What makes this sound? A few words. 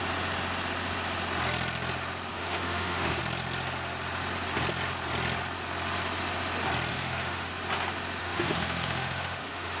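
tractor engine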